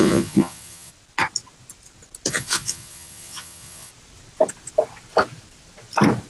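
Scattered light clicks and knocks of small objects being handled, about ten in all, some in quick pairs or threes; the loudest is a knock about five and a half seconds in.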